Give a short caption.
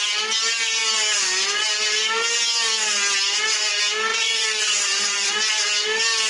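A short steady beep.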